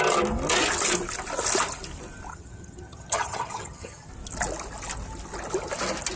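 Shallow water splashing and sloshing as a person wades and pushes a metal basin through it, with a cluster of louder splashes in the first two seconds and softer, scattered ones after.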